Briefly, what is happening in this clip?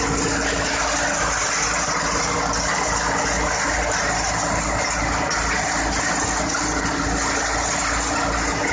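Annapurna tokri-model dal and chana thresher running steadily as it threshes chickpeas: a loud, constant machine hum under a dense hiss of grain and chaff going through.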